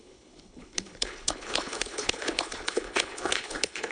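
Audience applauding, starting about a second in as many people clap at once.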